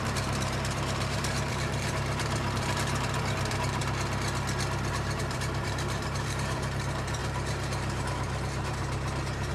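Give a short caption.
Yanmar CT-65 crawler tractor's diesel engine running steadily, heard in and around the cab.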